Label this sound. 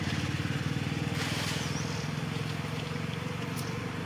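motor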